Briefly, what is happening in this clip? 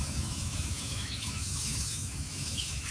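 Steady outdoor background noise: a low rumble with a high hiss over it, and no distinct event standing out.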